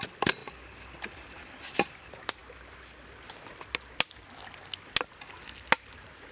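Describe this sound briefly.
Wooden pestle pounding in a wooden mortar, grinding fresh chili with salt and seasoning into a chili sauce.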